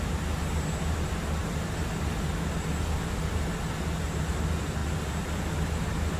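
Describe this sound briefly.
Steady in-flight airplane cabin drone: a constant low engine rumble with rushing air, and a faint high steady whine above it.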